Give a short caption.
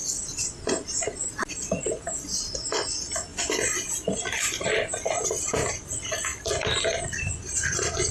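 Hands crumbling and crushing lumps of dry cement in a metal basin: irregular crunching and crackling of the breaking lumps, with a few sharper knocks and clinks where hands or chunks hit the basin.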